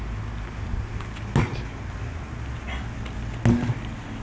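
A 20 lb sledgehammer striking a tyre in overhead swings: a heavy thud about one and a half seconds in, another about two seconds later, and a sharper crack at the very end.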